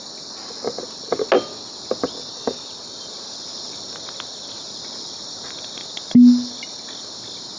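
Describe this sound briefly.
A steady chorus of insects chirring, crickets among them.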